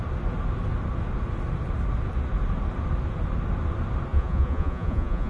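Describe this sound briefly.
Steady low rumble of road and engine noise inside a moving car's cabin, picked up by a phone's microphone.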